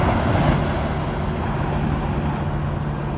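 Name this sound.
ocean waves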